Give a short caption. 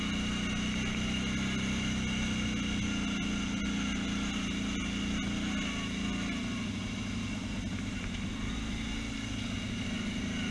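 ATV engine running steadily as it is ridden, its pitch changing little.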